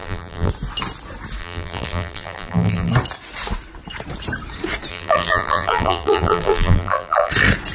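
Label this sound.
dog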